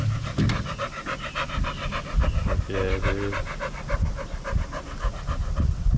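A large dog panting fast and steadily right by the microphone. A short high whine sounds right at the start.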